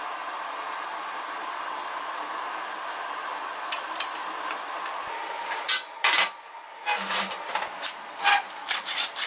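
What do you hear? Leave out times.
Angle grinder grinding a welded square-steel frame, a loud, steady hiss whose motor pitch wavers under load.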